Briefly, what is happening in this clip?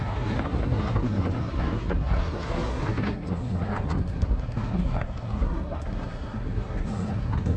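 Wind buffeting the microphone over water splashing and rushing along the hull of an RS600 sailing dinghy under way, a steady, loud noise.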